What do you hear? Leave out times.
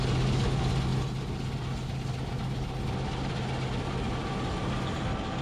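Heavy diesel farm machinery running steadily at constant engine speed, a deep even hum throughout.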